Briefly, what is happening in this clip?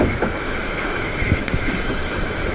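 Rushing river water around a drift boat running a riffle of whitewater. Irregular low knocks and thumps come through it.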